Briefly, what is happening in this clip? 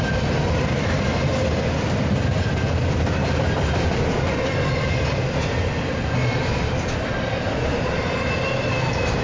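Double-stack intermodal well cars rolling past at speed: a steady rumble of steel wheels on rail, with occasional clacks and faint wheel squeal coming and going.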